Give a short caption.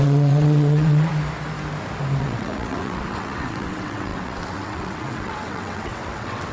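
A car driving past.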